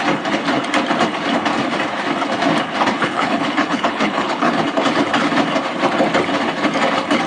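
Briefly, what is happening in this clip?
Hotpoint NSWM 843C front-loading washing machine in its wash phase, the inverter motor turning the fully loaded drum through water: steady churning and sloshing with many small rattling clicks.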